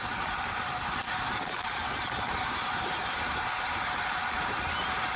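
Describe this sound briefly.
Wind rushing over a bike-mounted camera's microphone, with road bike tyres running on asphalt while riding.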